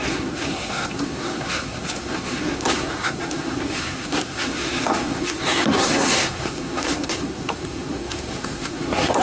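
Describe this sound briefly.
Pages of a large book being turned by hand: faint paper rustles and soft flicks.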